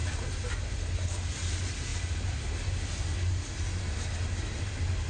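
Coal hopper cars of a freight train rolling past, their steel wheels on the rail making a steady rolling noise with a few faint ticks.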